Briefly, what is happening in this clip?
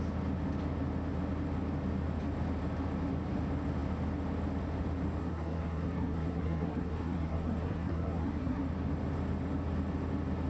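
DB Class 633 PESA Link diesel multiple unit heard on board while running at speed: a steady low diesel drone mixed with wheel and rail rolling noise, unchanging throughout.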